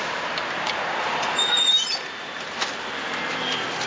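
Steady noise of street traffic, with a brief high-pitched squeal a little under two seconds in and a few light clicks.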